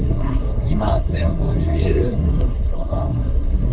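Steady low rumble of road and tyre noise inside a moving car on a wet road, with a man's voice talking over it.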